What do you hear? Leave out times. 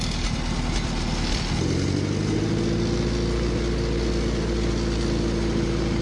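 Allis-Chalmers WD-45 tractor engine running steadily at raised throttle.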